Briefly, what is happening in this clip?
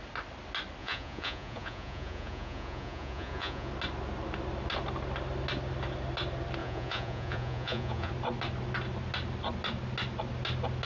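Steel striker hitting a stone held with charcloth.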